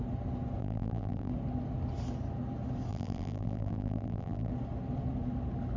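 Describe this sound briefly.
Steady low mechanical hum holding a few fixed tones.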